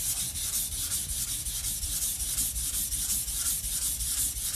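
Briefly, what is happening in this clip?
A steel sashimi knife blade being ground on coarse abrasive.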